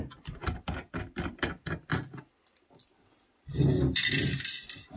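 Small screwdriver turning screws out of a router's heatsink: a quick run of light clicks, about four a second, for the first two seconds. About four seconds in, small metal screws rattle as they are dropped into an upturned plastic case half.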